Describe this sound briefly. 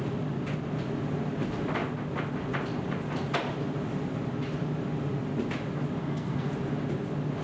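A steady mechanical hum with scattered clicks and knocks over it.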